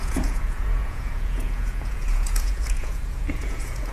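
A small square of paper being folded and creased by hand: faint rustles and light scattered taps over a steady low rumble.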